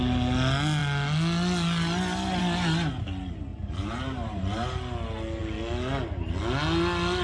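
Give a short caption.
Side-by-side UTV engine running under constantly changing throttle, its pitch rising and falling continuously over a low rumble.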